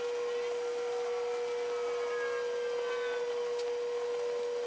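A steady high-pitched tone holds at one even pitch throughout, with fainter gliding whistle-like tones over it and a faint click about four seconds in.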